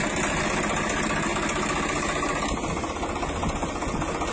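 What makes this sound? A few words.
engine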